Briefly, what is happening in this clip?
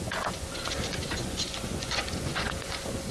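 Ice axe picks striking and biting into hard ice.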